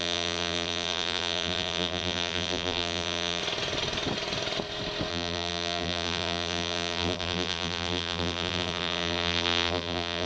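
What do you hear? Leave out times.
Steady, rattling vehicle noise from a ride along a road, with wind buffeting the microphone.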